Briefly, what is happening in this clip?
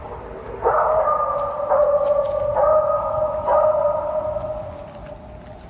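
A chorus of kennelled beagles howling and baying together.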